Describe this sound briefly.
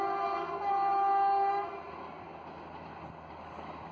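Indian Railways WAP-4 electric locomotive's horn.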